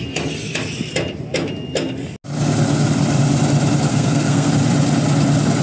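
Farm machinery running: an engine with regular clicking and a few short high beeps. After an abrupt break almost two and a half seconds in, a louder, steady engine drone follows.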